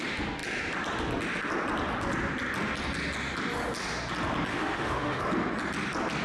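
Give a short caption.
Tap shoes striking a wooden floor in quick, dense, unbroken runs of taps: solo tap dancing.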